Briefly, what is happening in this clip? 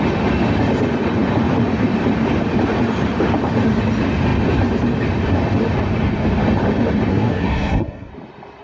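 Express train's passenger coaches running past close by, a loud steady rumble with the wheels clattering over the rail joints.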